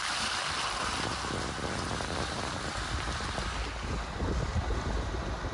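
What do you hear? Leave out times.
Off-road 4x4 running over rough ground, its engine steady under wind buffeting the microphone.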